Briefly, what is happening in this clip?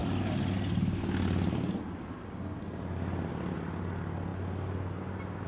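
Highway traffic running steadily.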